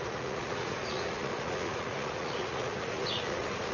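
Steady whirring drone of desktop computer cooling fans running, with a few faint, short high chirps over it.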